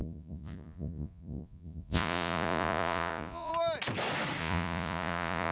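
TOW missile fired from a tripod-mounted M41A7 ITAS launcher: a sudden loud blast about one and a half seconds in, followed by the missile's loud sustained rushing noise that slowly fades as it flies downrange.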